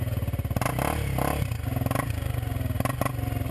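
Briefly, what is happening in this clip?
Off-road quad's engine running under load as it climbs a steep, rutted dirt trail, with clatter of tyres and stones.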